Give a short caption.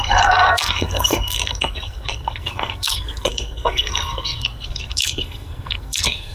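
Close-miked chewing of stir-fried egg noodles.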